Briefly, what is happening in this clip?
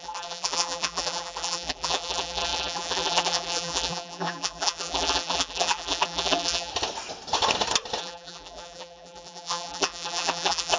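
Airsoft guns firing full-auto in repeated bursts of rapid clicks, with rustling between them.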